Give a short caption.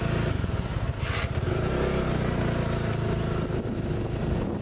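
Small motorcycle engine running with a steady, rapid putter.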